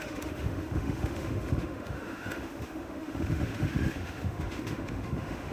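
Remote-control toy quad bike driving across a tiled floor: its small electric motor and gears whirring, with an uneven low rumble and small knocks from its plastic wheels on the tiles.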